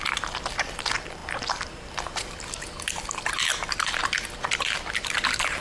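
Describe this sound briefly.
Pembroke Welsh Corgi chewing raw purple cabbage leaves.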